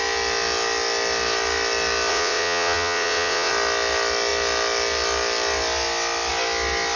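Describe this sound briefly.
Corded electric dog clippers with a #10 blade running in a steady buzzing hum while shaving a Yorkshire Terrier's body coat.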